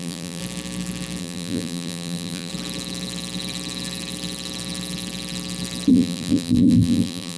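Steady low electrical mains hum on the lecture recording's sound system, with a faint high whine over it. About five and a half to six and a half seconds in, a few short, muffled low thuds.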